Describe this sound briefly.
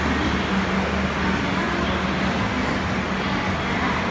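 Rajdhani Express passenger coaches rolling slowly along a platform: a steady rumble of wheels on rail with a steady low hum underneath.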